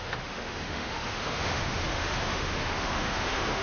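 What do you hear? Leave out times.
Storm at sea.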